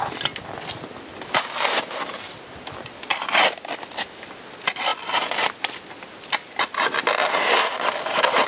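Shovel scraping and scooping snow off a dirt floor in irregular strokes, some short and sharp, some a second or so long.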